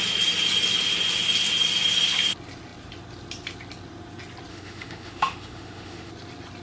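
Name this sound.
kitchen tap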